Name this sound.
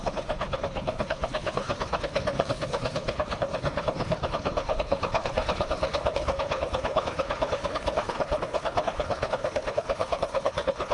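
steam train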